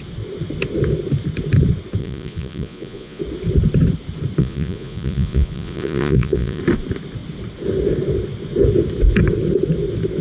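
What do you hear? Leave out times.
Muffled underwater rumble of moving water, heard through a GoPro's waterproof housing, with a few sharp clicks scattered through it.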